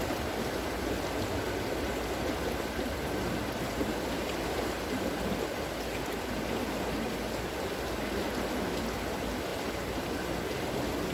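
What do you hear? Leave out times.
Water pouring and splashing steadily from the buckets of a turning wooden water-scooping wheel.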